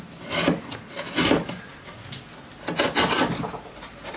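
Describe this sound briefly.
Swiss-made Pfeil carving gouges cutting into linden wood by hand pressure. There are about five short scraping cuts and slices, each ending as a chip breaks away.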